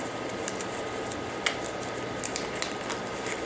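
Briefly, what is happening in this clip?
Steady blowing hiss of a hot-air rework station heating a phone logic board.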